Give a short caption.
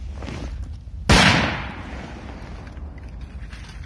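Big Bomb firecracker exploding.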